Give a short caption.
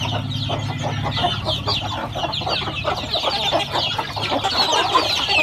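A flock of chickens calling continuously: many young chicks peeping in dense, overlapping high chirps, with an occasional longer call from an older bird.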